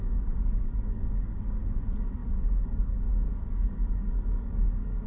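Steady low rumble inside a car's cabin while driving: engine and road noise, with the air conditioning blowing.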